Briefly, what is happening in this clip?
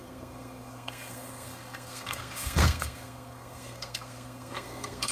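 Hands handling tools and the open amplifier chassis.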